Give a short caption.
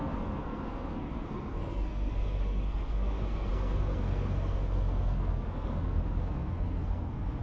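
Street traffic.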